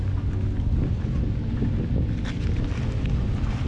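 Wind rumbling on the microphone, with a few short crackles of brittle old paper being picked up and pressed flat by hand.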